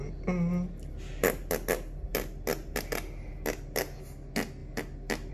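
A run of sharp clicks or taps, about three a second, starting about one and a half seconds in, over a low steady hum.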